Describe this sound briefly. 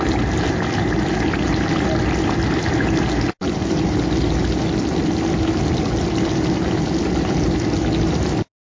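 Thick curry sauce of chicken tikka masala simmering in a pan, bubbling faintly with many small pops over a steady low hum.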